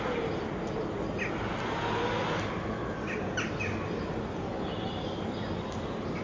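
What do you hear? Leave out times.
Town street ambience.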